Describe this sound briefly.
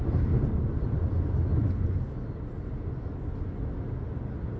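A 2022 Jeep Compass Latitude under way, with a steady low rumble of engine and road noise.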